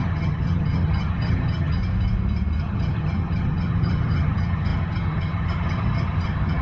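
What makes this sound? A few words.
train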